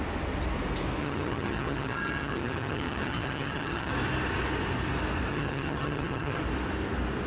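Steady low rumble of road traffic, with a short vehicle horn toot about two seconds in.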